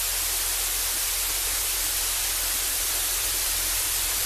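Loud, steady hiss like white noise or static, unchanging throughout, with nothing else standing out.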